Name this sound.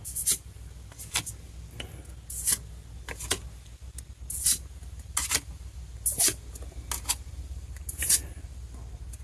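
trading cards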